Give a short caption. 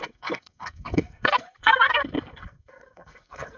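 Domestic geese honking: a handful of short calls.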